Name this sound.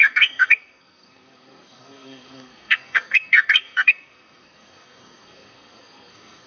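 bulbul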